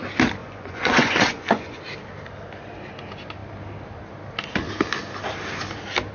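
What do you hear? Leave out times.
Handling noises of a plastic toy laser level being moved about over plastic-wrapped instant noodle cups: a few sharp plastic clicks and knocks.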